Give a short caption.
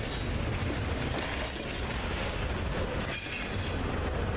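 Norfolk Southern double-stack intermodal freight train rolling past: a steady rumble of steel wheels on rail.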